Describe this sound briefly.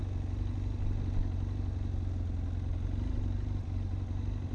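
BMW F800ST's parallel-twin engine running, heard close from a recorder on the seat. The deep, steady engine note swells and rises a couple of times.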